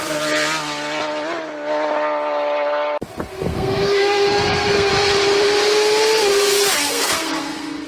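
Superstock racing motorcycle at full throttle on a road course: a high, screaming engine note with brief dips in pitch, as at gear changes. After a break a little under three and a half seconds in, a bike comes through at speed, its note held high and then dropping sharply as it passes about seven seconds in.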